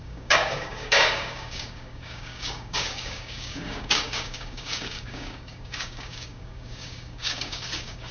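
A series of clatters and knocks as items are moved about on top of a refrigerator and set down on the counter. The two loudest come about half a second in, with a few smaller ones later, over a steady low hum.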